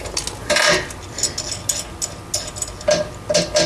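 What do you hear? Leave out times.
Flexible metal conduit of a solenoid cable rattling and clinking as it is handled and worked into place against a dental air compressor, in irregular bursts with quiet gaps.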